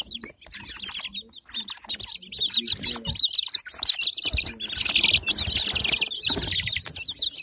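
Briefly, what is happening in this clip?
A brood of young chicks peeping, many short high cheeps overlapping almost without a break, with brief lulls now and then.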